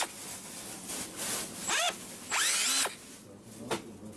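FEIN ABS18 18 V cordless drill's motor and gearbox whirring in three short trigger pulls, each spinning up in pitch; the last run is the longest, about half a second.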